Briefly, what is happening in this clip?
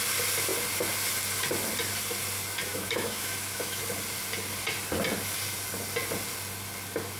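Chopped red onions sizzling in hot oil in a pan, with a steady hiss throughout. A stirring utensil scrapes and knocks against the pan at irregular moments as the onions are sautéed.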